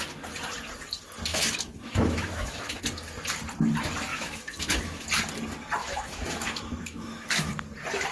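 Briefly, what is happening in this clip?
Water splashing and trickling, with many irregular sharp splashes through a steady wash of running water.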